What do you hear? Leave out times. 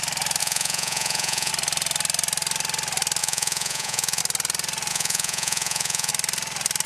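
Yağmur YET-510 motor hoe (rotary tiller) engine running under load as its tines churn garden soil.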